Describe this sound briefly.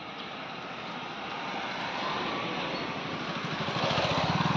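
A small car, a Hyundai i10 hatchback, driving past close by.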